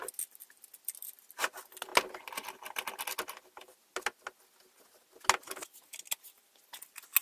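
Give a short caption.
Steel screw clamp clinking and rattling as it is handled and set on a wooden disc, with many sharp clicks and knocks of metal on wood.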